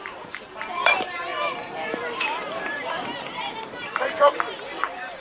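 A single sharp crack about half a second in, a bat striking a pitched baseball, the loudest sound here; a fainter knock follows about a second later, with players and spectators calling out throughout.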